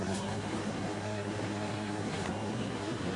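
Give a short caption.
A steady low engine hum from an engine running out of sight, unchanging in level, with a few faint ticks and one short high chirp.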